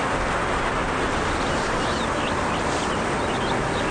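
Open-air ambience: a steady low rush with faint, scattered high chirps of small birds.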